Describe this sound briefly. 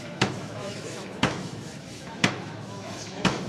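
Hand ink roller rolled back and forth over a lithographic stone, inking it.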